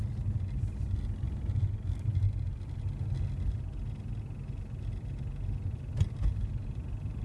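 Low, steady driveline and road rumble heard inside the cabin of a Hyundai Genesis at about 25–30 mph, the speed range where a driveline noise from below the glove box console occurs. A brief knock comes a little after five and a half seconds in.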